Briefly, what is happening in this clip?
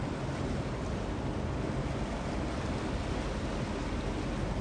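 Steady low rumble and water wash of a large container ship passing close, with wind buffeting the microphone.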